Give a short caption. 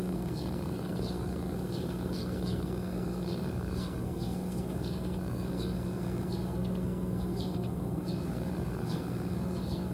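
A steady low machine hum holding one pitch, with short high bird chirps scattered over it.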